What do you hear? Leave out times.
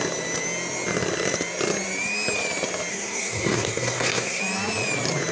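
Electric hand mixer running with its beaters in thick choux pastry dough in a stainless steel bowl.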